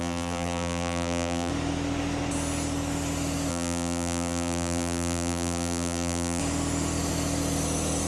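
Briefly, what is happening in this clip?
A machine running steadily, with a constant low hum of several even tones.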